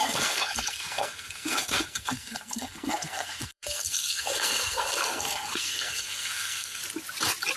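Wet mud squelching and dripping as it is scooped and lifted by hand, with a few sharp knocks now and then.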